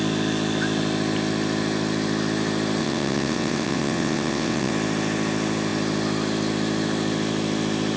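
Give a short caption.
Steady low mechanical hum with several fixed tones, unchanging throughout.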